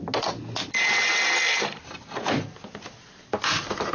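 Plastic interior trim around a Hyundai Starex sliding-door handle being pried and pulled loose: a run of clicks and knocks, a steady scrape of about a second, then more knocks and handling noise near the end.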